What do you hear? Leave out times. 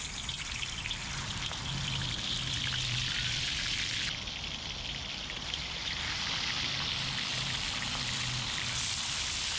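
Water running and pouring in a steady loud stream that shifts a few times.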